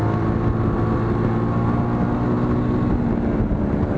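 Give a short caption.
Motorcycle engine running under way.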